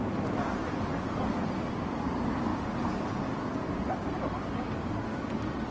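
City street ambience: a steady low rumble of road traffic, with faint voices of passers-by.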